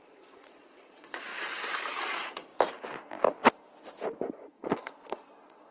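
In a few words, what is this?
bottle handling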